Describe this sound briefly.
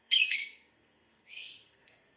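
Fischer's lovebird giving a long 'ngekek' chatter, the extended trill prized in fighter lovebirds.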